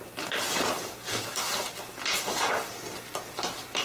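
Pages of a glossy paper manual being turned and handled: an irregular run of short paper rustles and flicks, the sharpest about two seconds in.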